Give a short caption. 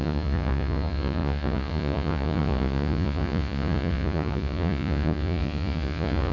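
Loud, steady wind rush on the microphone over the running engine of a motorcycle being ridden at speed, with a faint high whine coming and going.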